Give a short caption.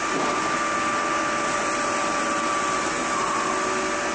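Steady whirring hiss with a constant thin whine, from an open bench-top PC rig's cooling fans and liquid nitrogen boiling off in the pot on its graphics card while it runs a benchmark under load. A few light knocks.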